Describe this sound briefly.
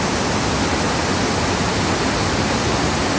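Steady rush of fast-flowing river water.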